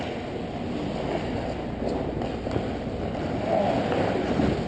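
Ice hockey game noise: skates scraping and carving the ice, a few sharp knocks of sticks and puck, and a player's shout near the end.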